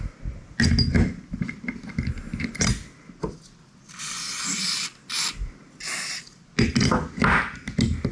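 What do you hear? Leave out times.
Spinning fishing reels being handled and oiled: scattered knocks, scrapes and clinks of metal reels on a towel-covered table.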